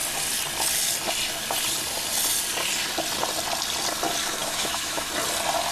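Bathroom sink tap running, its water splashing over short hair and into the basin as the hair is rinsed under it, in a steady rush with small irregular splashes.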